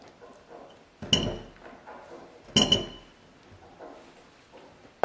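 Clinks of a small dish and spatula knocking against a glass mixing bowl while mayonnaise is scraped in. There are two sharp clinks with a brief ring, about a second and a half apart, and another knock near the end.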